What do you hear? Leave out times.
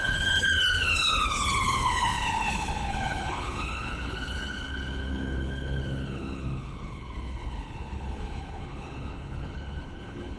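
Emergency vehicle siren wailing: the pitch rises quickly, holds.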